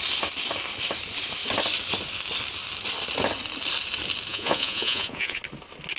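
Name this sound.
frying food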